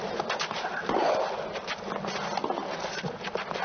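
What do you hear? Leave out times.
Tennis rally: rackets striking the ball back and forth in sharp hits, with short vocal grunts from the players on some shots.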